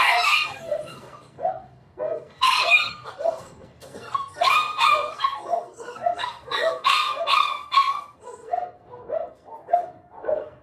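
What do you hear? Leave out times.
Several dogs barking.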